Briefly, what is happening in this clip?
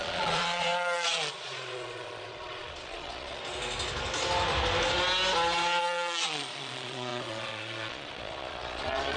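1000cc four-cylinder MotoGP racing motorcycles passing one after another at full throttle, several separate flybys. Each engine's pitch climbs as it accelerates and drops sharply as the bike goes past.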